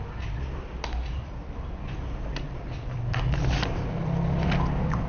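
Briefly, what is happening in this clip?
Close-miked eating sounds of a soft cream-filled donut being pulled apart and bitten: scattered small clicks and crackles of the dough and wrapper.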